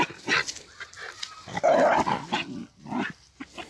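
A dog barking, a few short barks, the loudest about two seconds in.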